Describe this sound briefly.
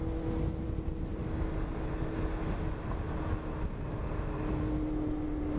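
Yamaha FZ1's inline-four motorcycle engine running at a steady cruising speed under a rush of wind noise.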